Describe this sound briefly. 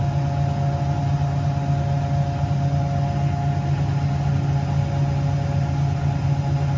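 Front-loading washing machine spinning an unbalanced load: the motor and drum run at a steady speed, giving a steady low hum with a whine above it.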